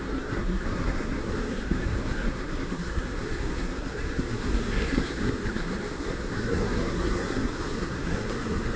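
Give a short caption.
KTM motorcycles riding together, engines running with the revs rising and falling several times, over a constant rushing noise.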